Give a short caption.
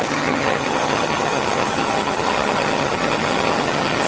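Electric streetcars running past on the rails, a steady rolling noise that keeps on without clear breaks.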